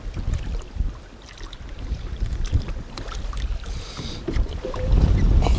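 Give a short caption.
Wind buffeting the microphone over choppy water lapping at the side of a small boat.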